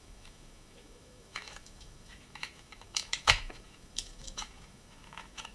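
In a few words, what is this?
cardboard box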